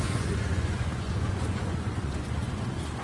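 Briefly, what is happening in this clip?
Steady low rumble of city street traffic, the hum of motorbikes and cars.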